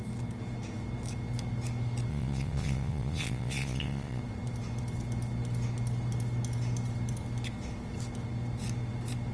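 Metal spatula scraping and tapping on a smooth clear plate while linseed oil is worked into a powder to a putty-like paste: faint, irregular light scrapes and clicks. A steady low hum runs underneath.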